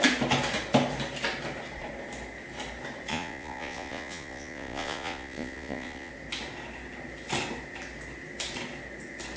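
Hands twisting a plastic twist-on wire nut onto two black wires to splice them: faint rustling of wire handling with scattered small clicks and taps, a few of them sharper.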